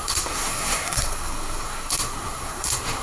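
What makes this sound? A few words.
computer mouse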